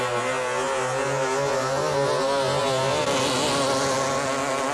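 Engines of two BT9 two-ring class racing speedboats running flat out side by side: a loud, steady engine note with several tones. A hiss rises about three and a half seconds in.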